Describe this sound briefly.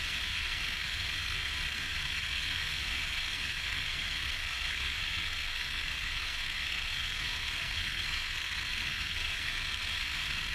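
Nissan Skyline R34's straight-six engine pulling away from a stop, its pitch rising as it revs up.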